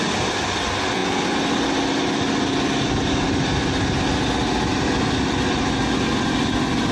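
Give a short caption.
Class 153 diesel railcar pulling away from the platform.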